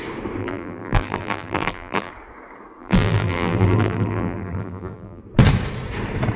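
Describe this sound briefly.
Aerial firework shells bursting.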